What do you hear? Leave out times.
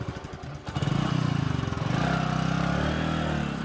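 Motorcycle engine running with rapid, even firing.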